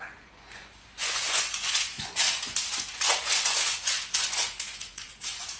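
Small plastic packets of square resin diamond-painting drills being handled: faint crinkling of the plastic and rattling of the loose drills, starting about a second in and going on for several seconds.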